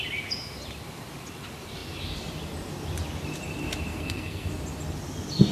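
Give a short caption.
Songbirds chirping over a quiet field background.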